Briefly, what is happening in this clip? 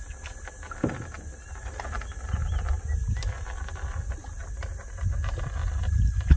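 Low rumble of wind on the microphone with scattered small knocks and faint water sounds from a small boat on a lake, over a steady faint high hiss.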